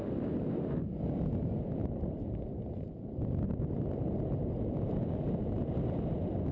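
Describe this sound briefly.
Airflow buffeting an action camera's microphone in paraglider flight: a loud, steady low rumble of wind noise.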